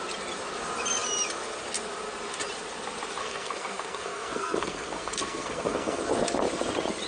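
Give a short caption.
Scattered clicks and knocks of plastic antenna brackets and metal parts being handled and set down on a wooden table.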